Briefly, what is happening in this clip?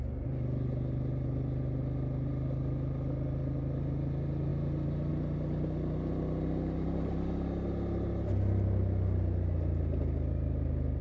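2023 Honda Transalp XL750's 755 cc 270° parallel-twin engine pulling under throttle.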